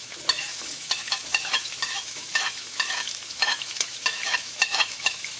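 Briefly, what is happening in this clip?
Sliced white onions sizzling as they drop into very hot oil in a frying pan, with many short clicks of metal tongs against the plate and pan.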